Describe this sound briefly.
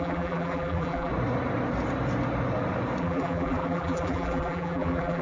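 A steady low rushing noise throughout, with faint light scrapes and ticks as metal tongs turn chicken strips in a dish of panko breadcrumbs.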